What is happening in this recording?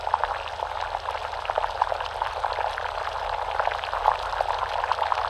Sound effects > Natural elements and explosions
I have captured boiling water with a ZOOM H1 field recorder.
Bubbles, Water